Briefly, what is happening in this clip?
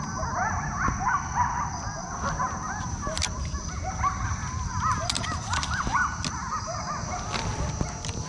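Wild birds calling, many short rising-and-falling calls overlapping one another, over a steady high thin whine.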